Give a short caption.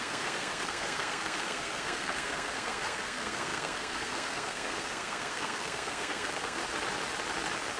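Heavy downpour falling steadily as an even hiss of rain.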